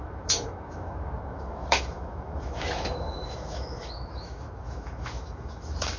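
Hand-transplanting sounds: soil scooped by a gloved hand and a seedling worked out of a small plastic nursery pot, with a few sharp clicks and taps over a steady low background rumble.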